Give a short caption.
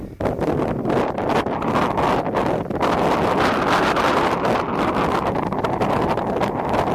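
Wind buffeting the camera's microphone: a loud, rough rumble that rises and falls in gusts.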